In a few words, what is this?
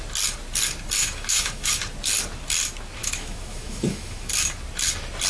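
ratchet wrench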